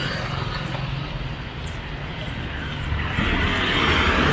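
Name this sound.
traffic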